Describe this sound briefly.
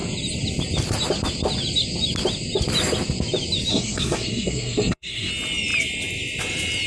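A chicken's chick peeping in rapid high chirps, with lower clucking, over a steady drone of insects.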